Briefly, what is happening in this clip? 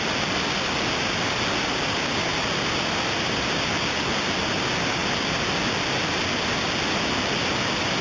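Steady rushing of airflow over a camera mounted on the wing of a Van's RV-4 in flight: an even, unchanging hiss with no clear engine note standing out.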